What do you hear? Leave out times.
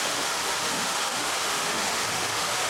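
Floodwater rushing down a storm-swollen creek, a steady loud rush of water.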